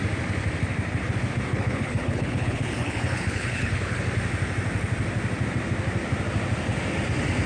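Diesel engines of a line of large tour buses running as they roll slowly past close by, a steady low rumble with no horn sounding.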